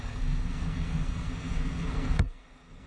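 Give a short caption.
Jet ski engine running at speed under wind rush and water spray.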